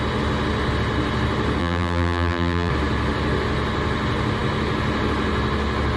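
A fishing boat's engine running with a steady, unchanging low hum.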